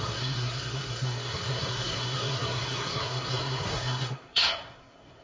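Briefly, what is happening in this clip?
Blowtorch flame hissing and rumbling steadily while heating a stainless keg fitting to melt the solder.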